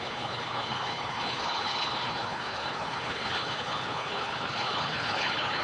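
Boeing 747-400 cargo jet's four turbofan engines running at low power as it taxis: a steady jet hum with high whining tones that drift slightly in pitch.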